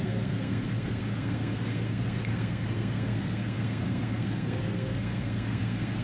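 Steady low drone of a jet airliner on the ground at the airport: an unbroken hum under a wash of noise.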